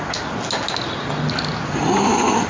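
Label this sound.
dog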